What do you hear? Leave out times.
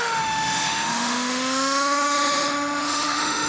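Electric motor and propeller of a radio-controlled paramotor buzzing in flight. Its pitch repeatedly dips and rises again, with the loudness swelling and fading along with it.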